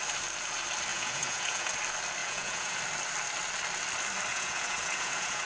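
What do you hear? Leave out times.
Onion, tomato and curd masala sizzling in a frying pan with a steady fine crackle.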